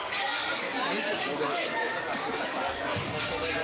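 Many voices chattering and calling out at once: spectators and players in an indoor soccer arena, overlapping into a continuous hubbub.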